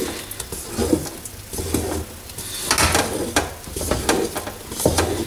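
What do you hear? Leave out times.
Wooden stick stirring a thick sesame and pine-seed paste in an aluminium pot.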